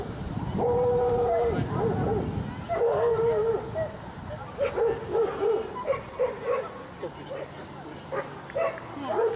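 A dog howling in two long drawn-out cries, then giving a quick run of short yelps, about two or three a second, with more near the end.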